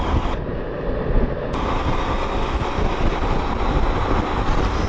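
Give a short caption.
Motorcycle riding at highway speed: wind rushing over the helmet-mounted microphone.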